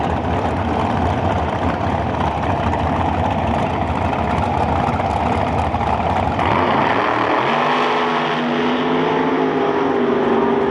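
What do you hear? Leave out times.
A dragster's big V8 engine running at a loud, rough idle.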